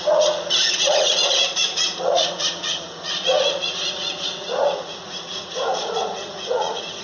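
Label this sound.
animal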